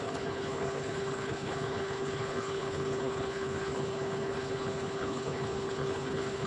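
Steady background hiss with a constant hum running under it, unchanging throughout, with no distinct events.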